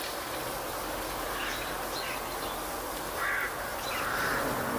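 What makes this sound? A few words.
crow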